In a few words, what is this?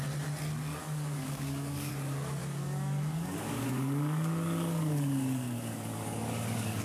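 car engine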